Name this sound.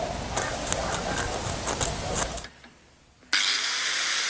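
rotary tool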